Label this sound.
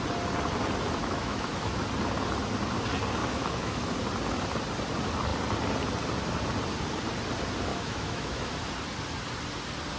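ambient noise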